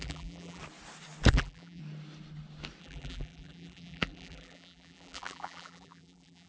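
Knocks and clicks of handling on a bass boat's deck: one loud knock about one and a half seconds in, then a few lighter clicks, over a steady low hum.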